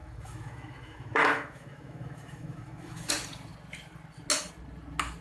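Glass bowl knocking and clinking four times as it is handled, while wet grated coconut is worked in it to make coconut milk; the first knock is the loudest.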